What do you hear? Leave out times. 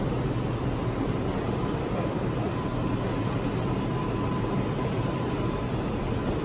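New York City Subway 6 train running: a loud, steady rumble of wheels on rail.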